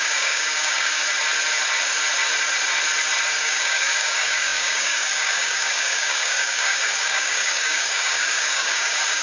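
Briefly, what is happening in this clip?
Corded angle grinder running steadily with an 8 mm dry-drilling bit grinding into hard ceramic tile: a high motor whine over a continuous grinding hiss.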